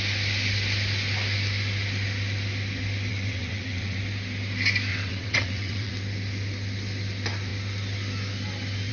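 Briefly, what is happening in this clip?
Stuffed radish paratha sizzling as it fries on a hot iron tawa, with a few sharp metal clicks from the steel tongs as it is lifted and turned.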